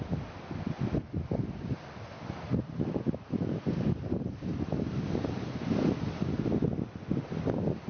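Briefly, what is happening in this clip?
Wind gusting across the camera's microphone in uneven rumbling blasts, with ocean surf washing against the shore rocks underneath.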